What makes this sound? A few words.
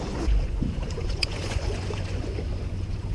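boat engine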